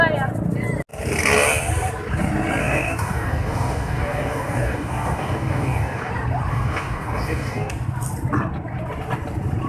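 Busy street-market background: indistinct voices over a steady hum of traffic. The sound cuts out abruptly for a moment just after half a second in.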